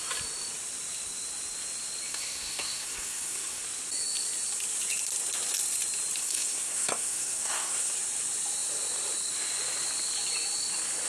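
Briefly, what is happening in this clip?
Insects chirring steadily in a high hiss.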